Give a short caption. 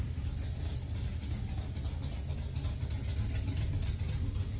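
1996 Camaro Z28's LT1 V8 idling steadily, warmed up to about 171°F coolant and not overheating, heard close to the engine bay.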